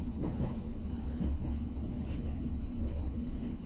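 Steady low rumble of a London Underground District Line train running along the track, heard from inside the carriage.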